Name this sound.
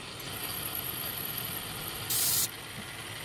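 lathe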